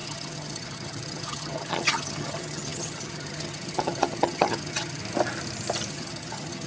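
Pond water trickling and sloshing as a plastic submersible filter box and pump are handled and set into the water, with a cluster of sharp plastic clicks and knocks about four to six seconds in.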